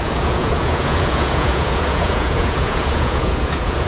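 Steady rushing of a flooded river's fast water churning below, a constant noise with a low rumble.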